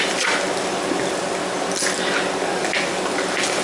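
Mouth sounds of biting and chewing sauce-coated corn on the cob close to the microphone: a handful of short wet smacks and bites, the loudest about half a second in.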